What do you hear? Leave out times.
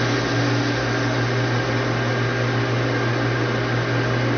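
Electric water pump (1.5 HP, 220 V) running steadily with a low hum, having just been switched on by its pressure switch after system pressure fell.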